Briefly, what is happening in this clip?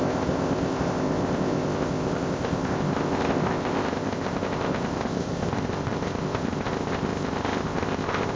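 Wind buffeting the microphone over a steady rush of water and engine noise from a motor cruiser running at speed.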